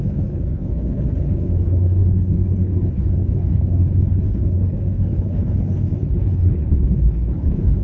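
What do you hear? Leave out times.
A car being driven along a city street.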